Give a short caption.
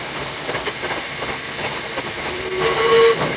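Hakone Tozan Railway 2000 series electric train running on mountain track, heard from the front of the car.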